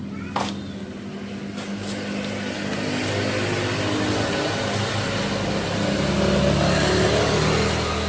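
A motorcycle engine running, growing louder from about two and a half seconds in as if revved a little, with a sharp metallic click near the start.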